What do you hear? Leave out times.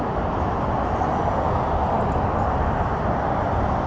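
Steady roar of highway traffic.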